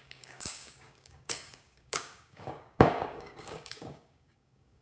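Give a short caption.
Hands kneading, stretching and folding fluffy pink slime packed with foam beads: a dense, irregular run of sticky crackles and pops. There are two short silent breaks.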